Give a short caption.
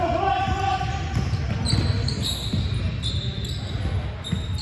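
Basketball being dribbled on a hardwood gym floor during a game, with repeated thuds, players' voices calling out, and the sound echoing around the large hall.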